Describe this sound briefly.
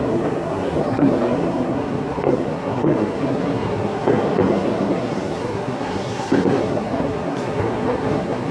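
Distant fireworks shells bursting.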